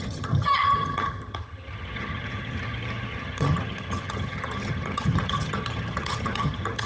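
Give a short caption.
Table tennis ball being played in a rally, with many sharp clicks off the bats and the table and a few dull thumps.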